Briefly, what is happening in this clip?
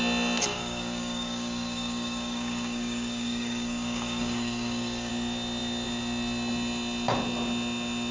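1988 Heil 2-ton heat pump outdoor unit running in its defrost cycle, giving a steady hum made of several steady tones.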